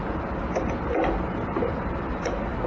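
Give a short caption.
Metal clinks of an open-end wrench being re-seated on the suction tube's threaded fitting of a hydrostatic transmission, as the nut is tightened a few degrees at a time.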